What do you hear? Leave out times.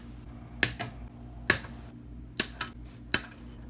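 Diagonal side cutters snipping through old transformer lead wires one after another.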